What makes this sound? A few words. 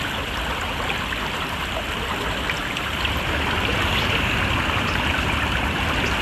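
creek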